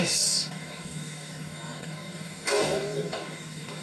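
Steady hum of a ceiling fan running, with an excited shout right at the start and another short exclamation about three seconds in.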